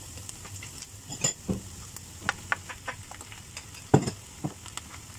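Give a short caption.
Chopped onion, garlic and drained spinach frying in a nonstick frying pan, sizzling steadily, with frequent taps and scrapes of a spatula stirring.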